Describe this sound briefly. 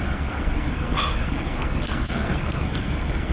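Plastic Beyblade parts, a W5-brand Judgement Joker, clicking in the fingers as they are handled and fitted together.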